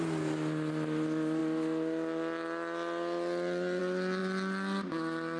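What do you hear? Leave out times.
Citroën Saxo rally car's engine revving hard, its pitch climbing and dropping again and again through gear changes and lifts for corners. It is heard over several passes, with sudden jumps from one to the next.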